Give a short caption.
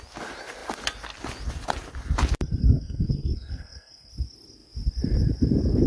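A walker's footsteps and rustling on a dirt trail.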